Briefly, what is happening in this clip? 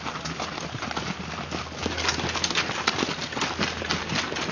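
Hooves of several laden pack mules walking on a stony dirt trail: an irregular run of clopping, scraping steps.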